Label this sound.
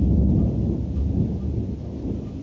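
thunder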